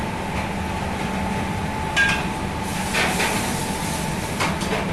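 Steady rumble and hum of commercial kitchen equipment, with a thin steady whine over it, and a few short clinks and clatters of utensils about two, three and four and a half seconds in.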